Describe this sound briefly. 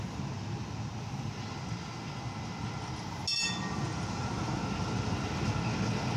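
Light-rail Stadtbahn train running past close by on curved track: a steady rumble of wheels on rail.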